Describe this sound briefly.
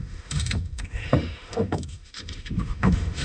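Clattering and knocking of a landing net and fishing gear being handled in the bottom of a canoe as a netted lake trout is brought aboard.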